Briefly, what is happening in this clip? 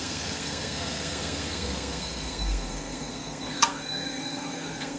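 Hardinge CHNC III SP CNC chucker lathe running under power: a steady mechanical hum, with rising and falling whines as the slides move and a few sharp clunks as the tool turret moves and locks in position.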